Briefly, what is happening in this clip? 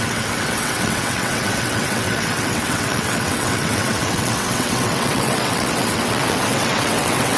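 Everlast Power Plasma 82i torch on a CNC plasma table cutting through half-inch steel plate: the arc and air jet make a loud, steady hiss.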